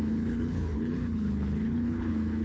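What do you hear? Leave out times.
Can-Am ATV engine running under way, mostly at steady revs. The revs drop and climb back several times as the throttle is let off and picked up again.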